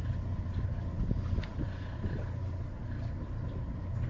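A motor runs with a steady low hum, and a few faint clicks sound over it as a cast net is hauled in by hand.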